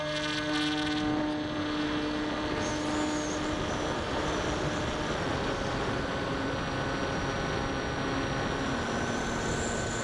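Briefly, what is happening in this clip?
Zeta Science FX-79 flying wing's electric pusher motor and propeller.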